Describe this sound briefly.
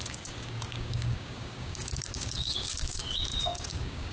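Metal camp cookware being handled.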